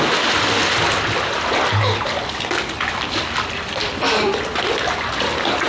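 A child diving off a diving board into a backyard swimming pool: a loud splash just after the start, then the water churning and lapping as it settles over the next few seconds.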